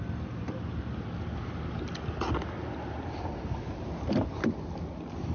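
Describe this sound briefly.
A 2017 Cadillac CT6 plug-in's body being handled: a few sharp clicks and knocks over a faint steady low hum.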